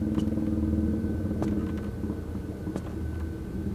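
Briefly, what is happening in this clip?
A low, steady rumble with a few sharp clicks.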